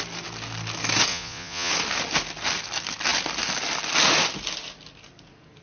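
Clear plastic packaging bag crinkling and rustling as a folded suit is pulled out of it by hand, dying away about five seconds in.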